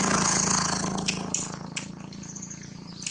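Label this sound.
engine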